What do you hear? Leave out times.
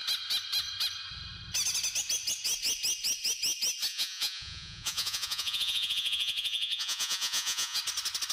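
Green leafbird (cucak ijo) calling.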